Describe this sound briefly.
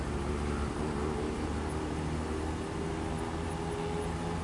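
Steady low rumble and hum of an approaching freight train's diesel locomotives.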